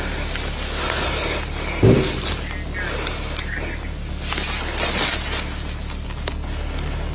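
Rustling and small clicks of a police body-worn camera rubbing against clothing as the wearer moves, over a steady low hum. There is a dull thump about two seconds in.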